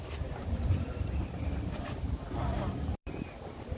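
Wind buffeting a phone microphone: an uneven low rumble, with faint voices in the background. About three seconds in, the sound drops out for an instant.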